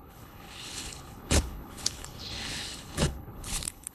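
Clear slime being pressed and dragged through fine glitter nail powder: a soft gritty rustle with sharp sticky clicks from the slime, two loud ones about one and a half seconds in and just past three seconds, and a few smaller ones near the end.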